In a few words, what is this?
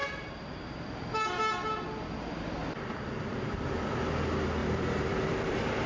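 traffic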